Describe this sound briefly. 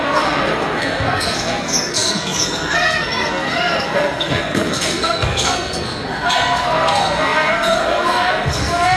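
Basketball game in a gym: a ball bouncing on the hardwood court and players' feet moving, with spectators talking and calling out throughout, echoing in the large hall.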